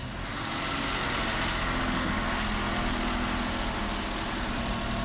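Daihatsu Tanto Custom's three-cylinder engine, just started, settling within the first second into a steady idle. It is running on fresh engine oil and a new oil filter after an oil change.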